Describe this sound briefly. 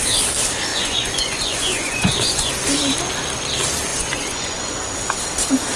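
Jungle ambience: many short bird chirps over a steady high insect buzz.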